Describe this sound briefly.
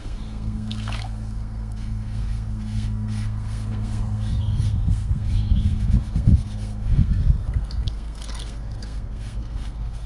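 Liquid dye trickling and sloshing in a plastic bucket as carpet pieces are dipped, squeezed and lifted out, with a steady low hum underneath.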